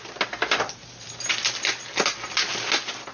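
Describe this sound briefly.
Outer packaging of an eyeshadow palette being opened by hand: a run of irregular sharp clicks and crinkles.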